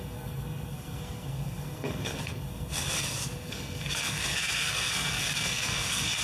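Crinkling and rustling of cosmetics packaging being handled, starting about two and a half seconds in and carrying on, over a low rumble.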